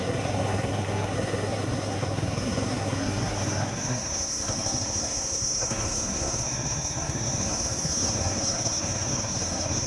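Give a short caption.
Small wooden motorboat's engine running steadily while under way.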